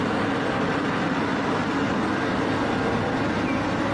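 Cat 6015B hydraulic mining excavator at work, its diesel engine running steadily with a low hum as sand pours from its bucket into a dump truck.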